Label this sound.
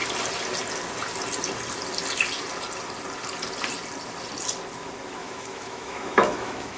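pouring water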